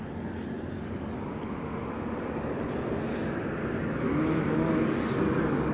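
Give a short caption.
A motor running and growing louder.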